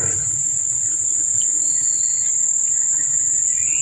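Steady, high-pitched insect chorus: a continuous trill that does not change.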